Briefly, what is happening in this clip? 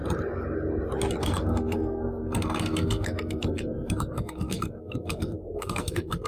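Typing on a computer keyboard: quick runs of keystrokes with short pauses between words.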